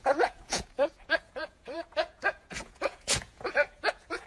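Goat bleating in a rapid string of short, stuttering calls, about three a second, each bending in pitch.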